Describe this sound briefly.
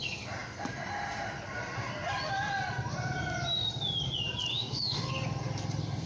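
Rooster crowing several times, each crow a long call ending in a falling note.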